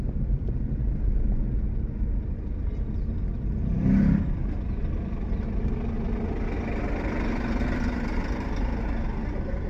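Steady low engine and road rumble of a car driving slowly through street traffic, heard from inside the cabin, with a lorry passing close alongside. A short, louder sound comes about four seconds in.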